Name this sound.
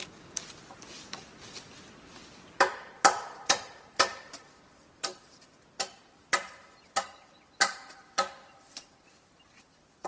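tool strikes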